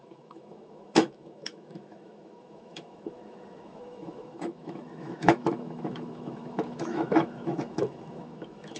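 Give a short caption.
Irregular clicks and taps of pliers and small plastic gears being handled and pressed onto the shafts of a toy's motor gearbox.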